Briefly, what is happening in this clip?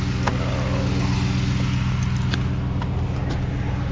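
Chevrolet Silverado pickup's engine idling steadily while still cold after a cold start.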